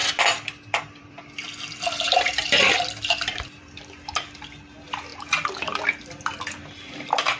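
Water being mixed into a metal pot of mashed dal and greens with a ladle: irregular sloshing and splashing of liquid, with short knocks and scrapes of the ladle against the pot.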